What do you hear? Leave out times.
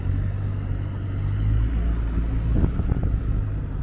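Downtown city ambience.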